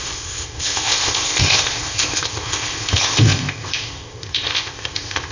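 Plastic packaging crinkling and rustling as hands rummage in a reusable shopping bag and pull out a plastic-wrapped pack of meat, with a scatter of irregular crackles that bunch up about one and a half seconds in and again past the middle.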